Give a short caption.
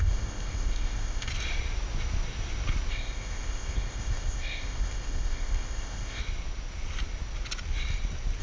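A hiker's footsteps crunching on rock and grit at an uneven walking pace, over a steady low wind rumble on the microphone.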